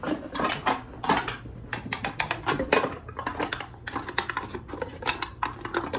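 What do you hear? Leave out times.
Empty aluminum soda can being knocked and pushed around by a puppy, a quick run of light metallic clattering knocks.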